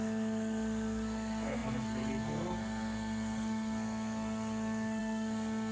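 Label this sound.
roll forming machine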